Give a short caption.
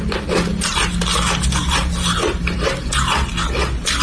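Frosty moulded ice being bitten and chewed up close: a dense run of sharp crunches, cracks and scraping of teeth on ice, over a low steady hum.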